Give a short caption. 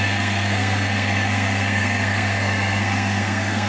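Round stacking-tray food dehydrator running: its fan blowing with a steady low electrical hum.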